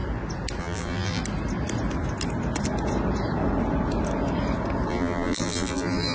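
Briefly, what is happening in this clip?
A few sharp, small clicks and snips from hands cutting and working a plastic drinking straw at close range.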